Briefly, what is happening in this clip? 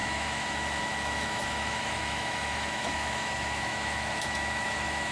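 A fire engine's motor driving its water pump.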